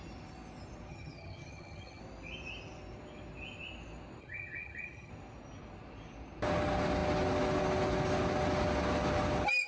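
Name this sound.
train horn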